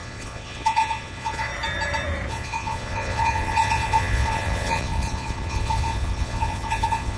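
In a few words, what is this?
sheep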